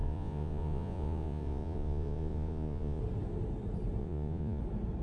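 BART train running in an underground tunnel: a steady, loud low noise that holds without a break.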